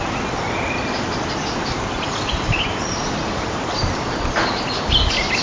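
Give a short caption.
Forest ambience: a steady low hiss.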